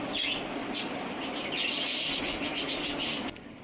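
Small birds chirping, a few single chirps and then a dense run of high chirps, over a steady low hum. All of it cuts off suddenly near the end.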